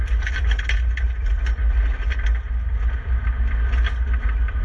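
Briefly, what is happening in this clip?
In-cabin sound of a BMW E30 318i rally car's four-cylinder engine running hard on a gravel stage, over a heavy low road rumble. Gravel and stones clatter against the underbody and the bare cabin rattles throughout.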